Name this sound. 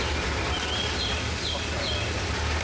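SUV engine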